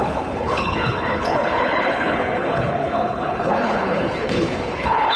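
Volleyball rally in a large indoor hall: the ball is struck with a few sharp slaps while players and spectators call out. A louder burst of shouting rises near the end.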